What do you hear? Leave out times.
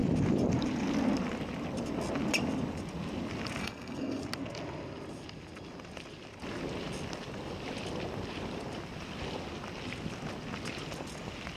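Wind buffeting the camera's microphone, with rustling and handling noise as the camera is carried quickly along the bank.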